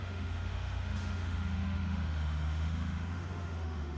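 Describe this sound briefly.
Heavy diesel engine of construction machinery running with a deep rumble, its pitch rising and falling as it revs and eases off.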